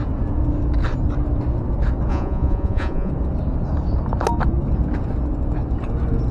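Bicycle riding slowly over concrete: steady wind and road rumble, light clicks about once a second, and one sharp click with a brief ring about four and a half seconds in.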